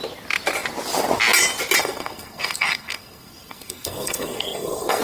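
Sharp clicks and knocks of objects being handled during food preparation, the loudest about one and a half seconds in, followed by a steady hiss from about four seconds in.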